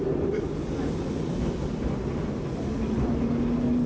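Vintage Lisbon electric tram (Tram 28) rolling along street rails, heard from inside: a steady low rumble of the running gear and motors. A faint steady whine comes in about three seconds in.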